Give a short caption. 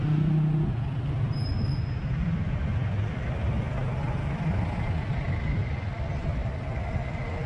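Street traffic heard from a moving bicycle: small motorcycle and tricycle engines running and passing, with road noise.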